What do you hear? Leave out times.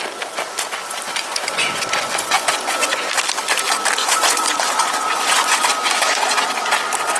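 A horse's hooves clip-clopping on paved ground as it is led in hand, walking and jogging away and back.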